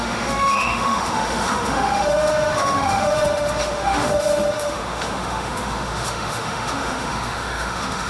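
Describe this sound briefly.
Inside the motor car of a JR East 209-500 series EMU, against steady interior noise.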